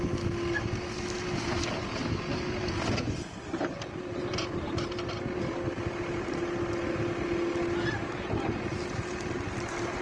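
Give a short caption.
Caterpillar backhoe loader's diesel engine running steadily while its backhoe arm digs and dumps soil.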